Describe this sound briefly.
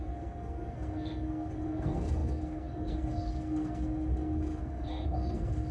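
Cab noise of a Bombardier Traxx class 186 electric locomotive running with a freight train: a steady low rumble of wheels on rail under a constant hum from the locomotive's equipment, with a few faint ticks.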